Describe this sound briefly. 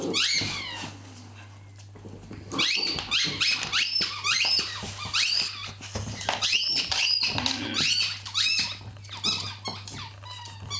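Dog's squeaky toy squeaked again and again as dogs chew it: short high-pitched squeaks in quick runs with brief pauses between.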